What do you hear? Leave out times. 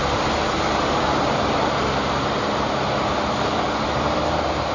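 Fishing boat engine running with a steady drone, mixed with the wash of surf breaking on the shore.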